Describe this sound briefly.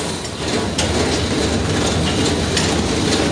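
Factory assembly-line machinery running.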